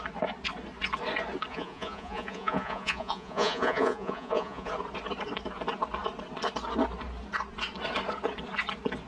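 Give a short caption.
A person biting and chewing soft steamed baozi dipped in chili sauce: many small, irregular mouth clicks and smacks.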